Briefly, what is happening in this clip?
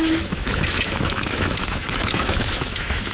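Mountain bike being ridden down a trail.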